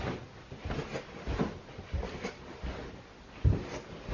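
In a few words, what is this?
footsteps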